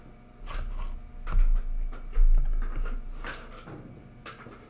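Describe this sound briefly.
Scattered clicks, taps and rustles from someone handling things at a desk, with low thumps on the table.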